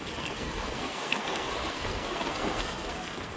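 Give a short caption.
Steady rushing noise of moving water, even and without distinct strokes or tones.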